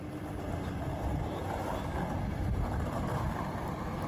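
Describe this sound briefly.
Skateboard wheels rolling on asphalt, the rolling noise growing louder, with several sharp clacks of the board popping and landing on the ground.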